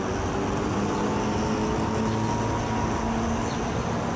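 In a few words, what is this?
engine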